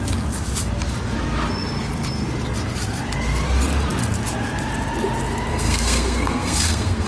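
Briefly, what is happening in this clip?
Dry red dirt clods crushed and crumbled by hand, with loose soil crunching and trickling through the fingers, over a steady low rumble. Birds call in the background.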